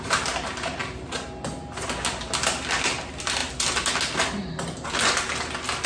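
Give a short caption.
Plastic bag of frozen fruit crinkling and rustling as pieces are pulled out, with quick irregular clicks and clatters of frozen chunks going into a small personal blender cup.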